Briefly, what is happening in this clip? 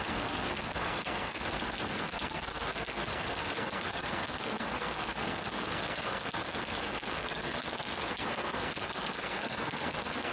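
Steady rain, a dense patter of drops falling and dripping off a roof edge.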